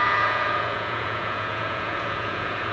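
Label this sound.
model train horn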